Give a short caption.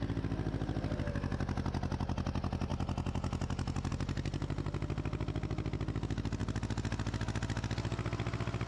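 Ursus C-330M tractor's two-cylinder diesel engine pulling a plough.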